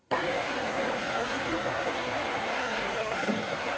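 Upright vacuum cleaner running: a steady motor whir with a constant hum, switching on abruptly about a third of a second in after a moment of near silence.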